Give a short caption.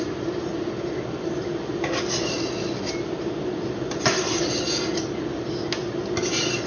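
Kitchen utensils and dishes clinking and scraping in four short bursts.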